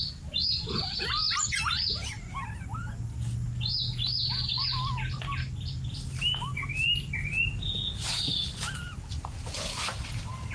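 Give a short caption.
Several birds chirping and calling, many short chirps and trills one after another, over a faint low steady hum.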